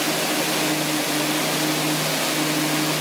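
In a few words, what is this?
manure separator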